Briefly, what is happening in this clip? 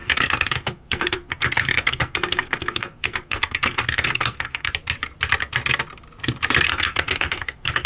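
Continuous typing on an SK61 60% keyboard with Gateron optical red linear switches, set directly on a bare desk without a mat: a dense run of key clacks with a few brief pauses.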